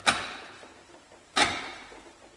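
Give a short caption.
Swamp Rat Rodent Solution knife cutting quarter-inch sisal rope against a pine board.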